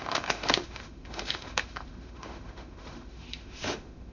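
Plastic snack bag crinkling as it is opened and a hand reaches inside: a dense run of sharp crackles over the first two seconds, then a few scattered rustles with one louder crackle near the end.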